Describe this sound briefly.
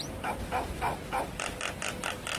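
Javan myna (jalak kebo) calling in a fast, varied run.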